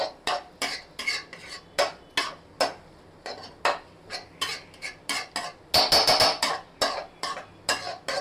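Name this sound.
spatula in pan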